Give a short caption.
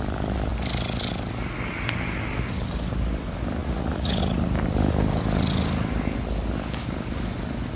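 Five-month-old kittens purring up close: a faint, steady low rumble.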